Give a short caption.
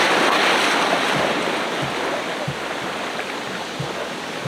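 Ocean waves breaking on a beach. The sound fades in from silence.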